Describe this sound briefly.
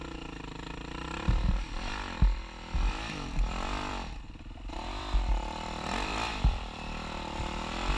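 Yamaha WR450F single-cylinder four-stroke dirt bike engine revving up and down in repeated bursts while riding a rough trail. Knocks and clatter from the bike over the ground come in among the revs.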